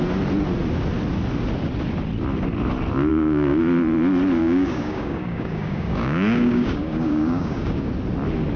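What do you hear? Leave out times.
Dirt bike engine at full working load on a motocross track: it revs up hard, drops as the rider shifts or rolls off, and revs up again, over and over. It is heard close up from a camera mounted on the bike.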